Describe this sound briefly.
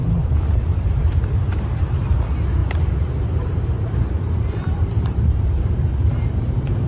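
Insects calling in one steady, unbroken high-pitched buzz, over a low steady rumble.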